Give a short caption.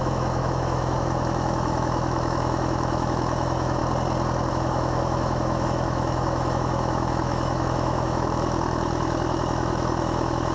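1968 Caterpillar D7E bulldozer's diesel engine running steadily, heard close to its exhaust stack.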